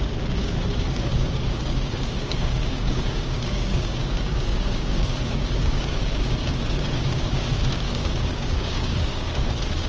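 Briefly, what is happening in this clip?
Heavy rain falling on a car's roof and windscreen, heard from inside the cabin as a steady hiss over the low rumble of the car running in slow traffic.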